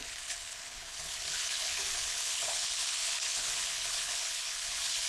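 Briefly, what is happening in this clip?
Sliced bell peppers, okra, tomato and onion sizzling in a hot frying pan as they are stirred with a spatula.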